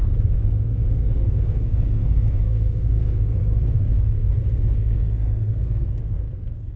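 Cabin noise of a Maruti Wagon R being driven: a steady low rumble of engine and tyres on the road, fading out near the end.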